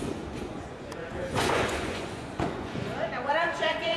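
A gymnast landing a trampoline somersault: a loud thud about one and a half seconds in, then a softer thud about a second later. A voice starts near the end.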